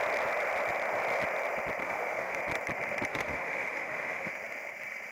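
Skis sliding and scraping over packed snow, a loud close hiss with scattered clicks and crackles, picked up by a camera strapped to the ski boot; the hiss slowly eases as the skier slows down.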